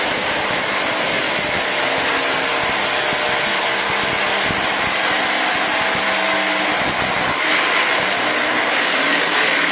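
Corded electric drill boring into a concrete wall, running steadily under load. Its sound changes about seven seconds in.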